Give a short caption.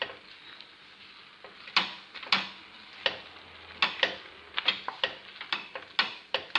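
A utensil knocking and scraping against a stone-coated frying pan as penne is stirred in its sauce, with a low sizzle of the hot pan underneath.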